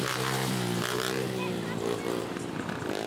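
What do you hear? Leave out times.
Hot rod and muscle car engines running and revving as they drive past, the pitch rising and falling with the throttle.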